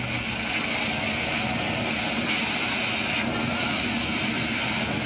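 Steady rushing wind of a tandem skydive in freefall, played back over a hall's loudspeakers.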